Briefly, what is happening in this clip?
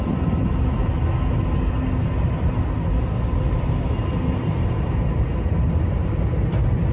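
Freight train passing.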